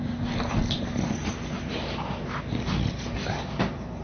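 A bulldog snuffling and breathing noisily in irregular short sniffs as it climbs onto a quilted blanket, nose pressed into the fabric, with the blanket rustling under it.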